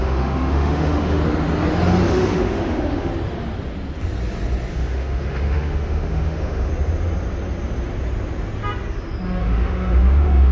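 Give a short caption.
Road traffic noise on a busy city street: vehicle engines running and passing as a low, continuous rumble.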